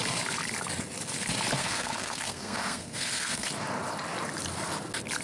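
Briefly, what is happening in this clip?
Soft, grainy cement-sand blocks crushed and crumbled by hand, the grit crunching and pouring down in an uneven, continuous rustle. Some of the material is damp, adding a wet, slushy squish.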